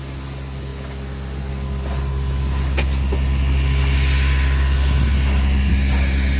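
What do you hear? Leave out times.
Steam locomotive venting steam with a loud hiss from around its cylinders.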